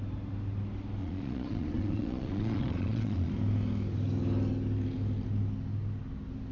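An engine running with a low, steady hum, swelling a little in the middle and easing toward the end.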